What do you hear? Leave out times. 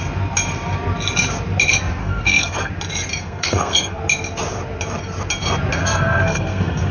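Chopsticks clinking and scraping against a bowl as saucy instant fried noodles are pushed out of it.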